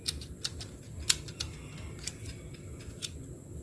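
Light, irregular metallic clicks and taps of a small tool and parts being handled against a motorcycle engine's crankcase, about a dozen over four seconds, over a low steady hum.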